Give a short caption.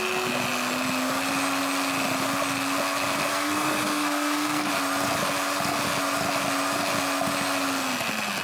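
Corded electric drill spinning a wire brush inside a moka pot's water chamber filled with gravel and wet sand, scouring off rust with a grinding rattle. The motor's pitch wavers under load.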